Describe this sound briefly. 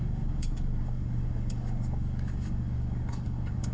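Scattered light clicks and taps of small screws and plastic parts being handled while a shift box's cover is fitted back on, over a steady low drone.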